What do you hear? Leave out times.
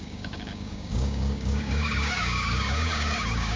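Lifted off-road GAZ Volga's engine running.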